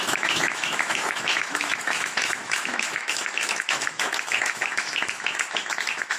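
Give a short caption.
A small group of people applauding by hand.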